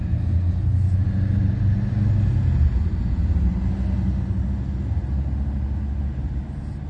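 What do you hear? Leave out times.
Steady low rumble of a running motor vehicle engine.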